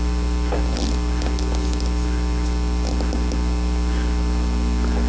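Steady low electrical mains hum from the recording's sound system, with a few faint, soft clicks.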